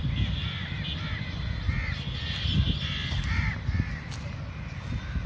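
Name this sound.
crow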